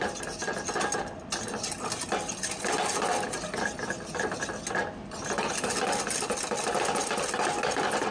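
A metal wire whisk stirring thick mashed potato in a small stainless steel saucepan, with rapid continuous clinking and scraping against the pan. The whisking pauses briefly near the end.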